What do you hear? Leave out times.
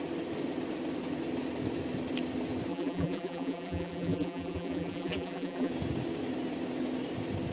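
A steady mechanical hum with a fast, even rattle running under it, unchanging throughout.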